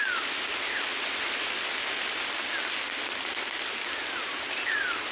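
Forest ambience: a steady hiss with several short, falling whistled bird calls and a few faint clicks.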